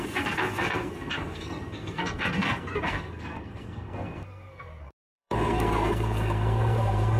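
Irregular clicks and rattles, loud at first and fading away over about five seconds. After a brief gap, a diesel engine of a tractor or backhoe loader running steadily with a low, even drone.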